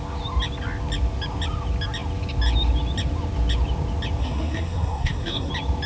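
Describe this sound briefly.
Bush ambience.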